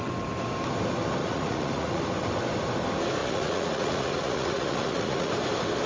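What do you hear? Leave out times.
Simulated jet engine and airflow noise inside a full-motion Boeing 737 MAX flight simulator during takeoff.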